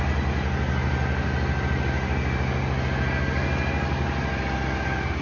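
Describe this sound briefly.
Big Bud 525/50 four-wheel-drive tractor's big diesel engine running steadily while pulling an 18-bottom moldboard plow, a deep even drone.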